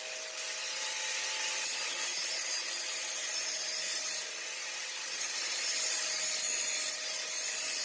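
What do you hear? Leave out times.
Angle grinder running continuously and grinding a metal machete blade.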